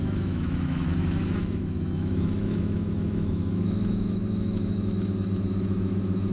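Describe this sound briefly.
Multirotor drone's electric motors and propellers running at lift-off and climb.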